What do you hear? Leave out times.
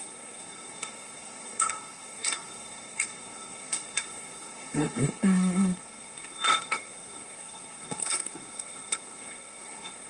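Metal spoon clinking and scraping against a glass bowl in about a dozen separate sharp clicks.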